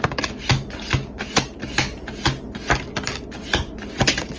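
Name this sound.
playing cards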